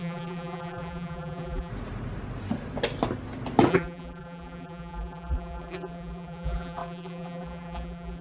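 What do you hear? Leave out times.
A leather car seat being handled and lifted back into a car: scattered knocks and clunks of the seat frame against the car body.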